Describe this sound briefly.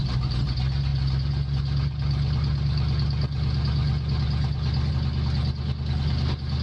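Dirt-track race car engine running at low revs, heard from inside the cockpit as a steady low drone.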